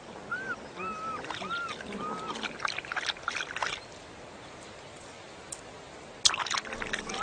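Cheetah sounds at close range: a run of short chirps that rise and fall, over wet smacking and clicking mouth sounds. There is a lull in the middle, then a second burst of wet clicks and another chirp or two near the end.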